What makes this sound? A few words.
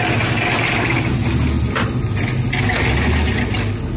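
truck engine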